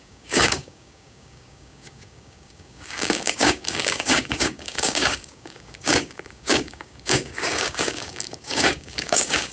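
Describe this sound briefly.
Hands kneading, stretching and squeezing thick slime mixed with clay, giving wet clicks and pops as trapped air pockets burst. The pops come in clusters.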